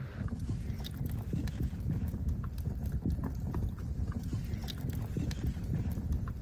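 Wood fire crackling in a steel campfire ring, with irregular sharp pops and clicks, several a second.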